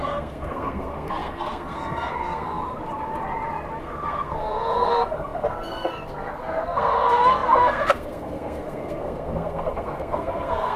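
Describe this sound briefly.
Chickens clucking.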